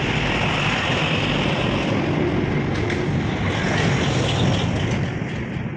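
Motor vehicle driving past close by, its engine and road noise loudest about three and a half seconds in.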